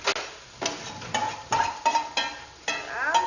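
A spoon knocking and scraping thick béchamel-and-yolk mixture out of a pan into a metal mixing bowl. A run of sharp metal taps, each leaving a short ringing note, with a scrape that rises in pitch about two and a half seconds in.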